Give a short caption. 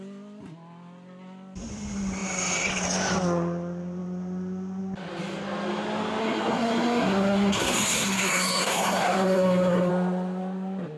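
Rally cars at full throttle on a tarmac stage, engines revving up and dropping through gear changes, in several short clips cut together.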